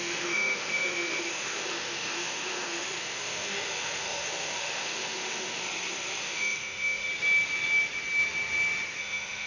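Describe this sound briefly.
A motor running steadily with a whirring hum, its whine wavering up and down in pitch, and a high thin tone coming and going.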